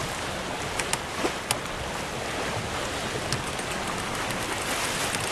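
Sailboat under way: a steady rush of water along the hull and wind, with a few short clicks about a second to one and a half seconds in.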